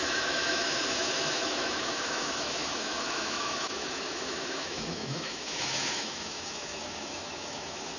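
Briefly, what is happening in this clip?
Steady rush of water from a Kohler Ajuste 3-in-1 dual showerhead, the fixed head and the handheld head both spraying hard onto the tiled shower walls.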